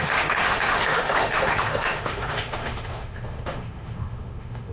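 Audience applause: many hands clapping, dense at first and thinning out after about three seconds.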